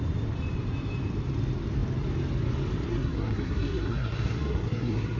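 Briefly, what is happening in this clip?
Steady low rumble of street traffic, motorbikes and cars passing.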